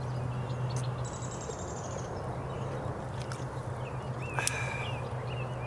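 A person drinking water in gulps from a plastic bottle, over outdoor ambience with small birds chirping and a steady low hum.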